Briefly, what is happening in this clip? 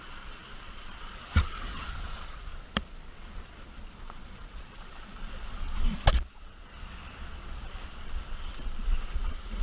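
Wind buffeting the microphone of a wearable camera while wingfoiling, over the rush and slap of water against the board, with a few sharp knocks along the way.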